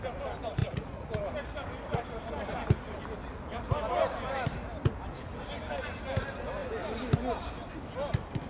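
A football being kicked several times in play, each kick a short sharp knock, while players shout and call to one another across the pitch.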